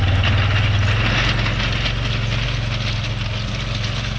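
Side-by-side UTV engine idling steadily, with a hiss over it that is strongest a second or two in.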